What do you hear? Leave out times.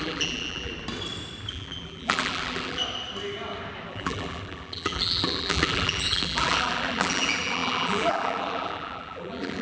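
Badminton rallies in a large gym hall: repeated sharp racket hits on shuttlecocks at irregular intervals, echoing, with players' voices underneath.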